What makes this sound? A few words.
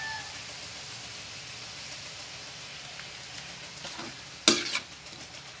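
frying food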